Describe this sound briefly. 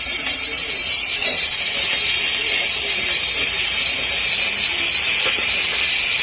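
Steam radiator air vent valve hissing steadily as steam escapes from it instead of the vent closing. The owner is unsure whether the valve or the radiator itself is at fault.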